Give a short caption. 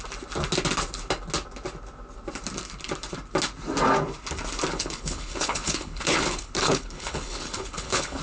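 Clear plastic shrink-wrap being slit and peeled off a cardboard power-supply box, crinkling and tearing in irregular bursts, with small taps and scrapes of fingers on the box.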